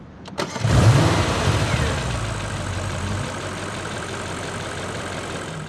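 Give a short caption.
Audi RS 7's 4.0-litre twin-turbo V8 revved with the car in Park.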